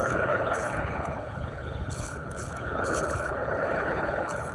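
Ultralight spinning reel being cranked close to the microphone while reeling in a hooked fish: a steady whirring of the reel's gears with short, irregular scratchy rasps over it.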